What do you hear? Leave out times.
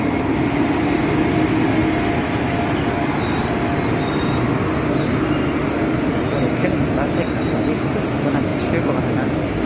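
KTX-Sancheon high-speed train moving slowly alongside the platform as it pulls out, a continuous rumble of running gear and traction equipment with a steady low hum.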